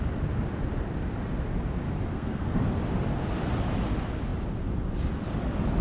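Ocean surf breaking and washing over the shallows, growing louder and hissier about halfway through as a wave runs in, with wind buffeting the microphone.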